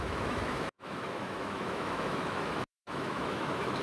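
Steady background hiss of the recording's room noise with no distinct events. It is broken twice by brief gaps of dead silence, about one second and three seconds in, where the recording is cut.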